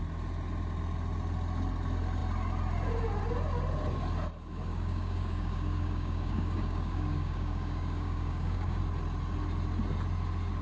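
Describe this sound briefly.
Side-loading garbage truck's diesel engine idling steadily while its automated lifting arm raises and tips a wheelie bin into the hopper.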